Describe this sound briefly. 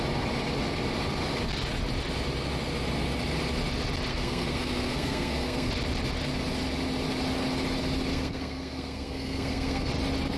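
Scania N94UD double-decker bus heard from inside the lower deck, its nine-litre five-cylinder diesel running as the bus drives.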